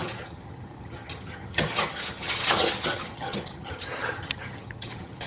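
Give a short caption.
A Siberian husky's claws and paws clicking, scrabbling and thumping on a hardwood floor as it pounces and spins, in irregular runs of sharp taps with louder thumps now and then.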